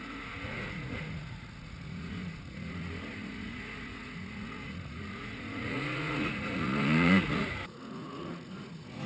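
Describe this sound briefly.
Dirt bike engine revving up and easing off over and over, its pitch rising and falling with the throttle as the bike rides a dirt track.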